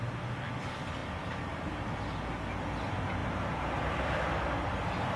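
Steady rumble and hiss of passing street traffic, growing a little louder near the end.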